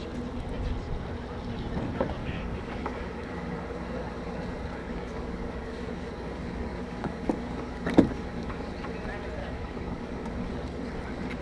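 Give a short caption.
Wind rumbling on the microphone over the wash of the sea.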